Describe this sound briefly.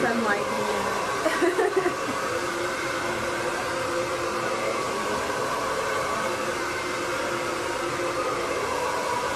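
Electric hair clippers running with a steady buzz as they shave the sides of a head down to the skin.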